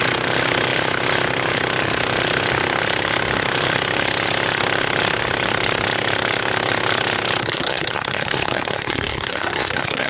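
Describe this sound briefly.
Steady engine noise from a Suzuki King Quad 700 ATV on tracks and its front-mounted snowblower, clearing snow as it moves along.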